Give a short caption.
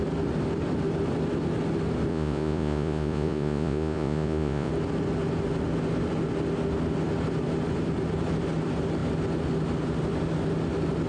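Cabin drone of a De Havilland Canada Dash 8 Q400's Pratt & Whitney PW150A turboprops at taxi power: a steady hum with a low propeller tone and a higher one above it, heard from inside the cabin.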